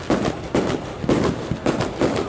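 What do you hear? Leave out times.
Aerial fireworks display.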